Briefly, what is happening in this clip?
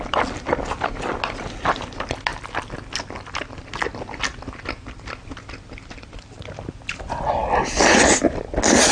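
Close-miked eating sounds of a person chewing mouthfuls of raw-beef bibimbap from a spoon: many small wet clicks.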